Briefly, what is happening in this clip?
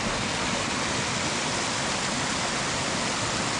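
Mountain stream in a partly frozen valley, its water rushing steadily with a constant, even noise.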